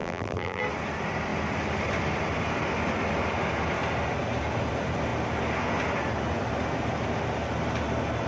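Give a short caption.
Cabin sound of a Hino AK8 bus's six-cylinder turbodiesel running steadily under way, a constant engine hum with road noise.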